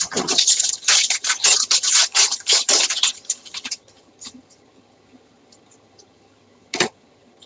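Plastic wrapper on a pack of trading cards crinkling and tearing as it is opened, a dense crackle for about four seconds. Near the end comes a single knock as the stack of cards is set down on the table.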